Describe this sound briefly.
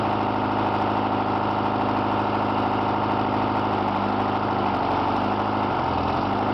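Diesel engine of an articulated forestry machine with a hydraulic knuckle-boom grapple, running steadily while the boom moves rocks.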